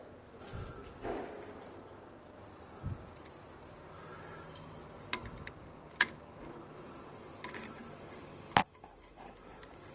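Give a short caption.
Scattered sharp clicks and light knocks of metal tools and parts being handled at a lathe, over a faint low hum.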